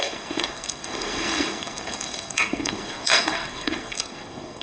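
A person chewing a mouthful of fresh redcurrants, quiet wet mouth sounds broken by two sharp smacks or clicks near the middle.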